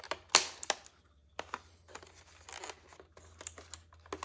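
Clear plastic packaging crinkling and crackling as it is cut with scissors and pulled from a cardboard insert, in irregular snaps. A sharp crack about half a second in is the loudest.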